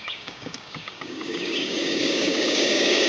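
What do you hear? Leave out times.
Black vulture chicks hissing.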